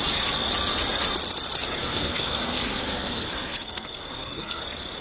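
Insects calling: a steady high drone with three short bursts of rapid, very high chirping pulses.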